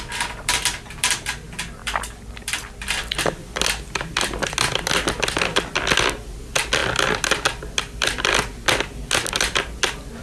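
Irregular light clicks and ticks, several a second at times, against quiet room tone.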